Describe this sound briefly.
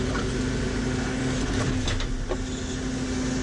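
John Deere 85G excavator's diesel engine running at a steady throttle, heard from inside the cab, while the arm and bucket dig soil; a constant hum holds the same pitch throughout, with small swells in level.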